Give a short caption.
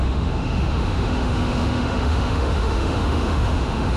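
Yamaha MT-07's parallel-twin engine running while the bike is ridden, with heavy wind noise on the microphone.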